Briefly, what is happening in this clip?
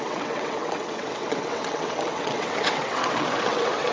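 Model railway train running on the layout's track.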